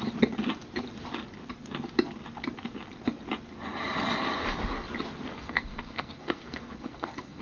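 Close-miked biting and chewing of a slice of crispy-crust pepperoni pizza: a bite about at the start, then chewing with many small crunches and mouth clicks.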